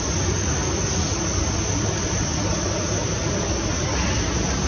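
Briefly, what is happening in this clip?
Steady, high-pitched drone of insects in the forest, one unbroken tone.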